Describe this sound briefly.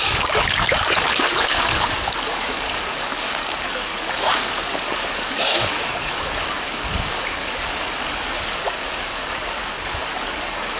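Shallow stream flowing over riffles.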